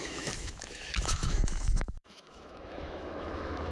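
Footsteps and rustling through dense mountain scrub, with knocks and rumbles of handling on the microphone about a second in. After a brief break, a vehicle on the mountain-pass road, growing steadily louder.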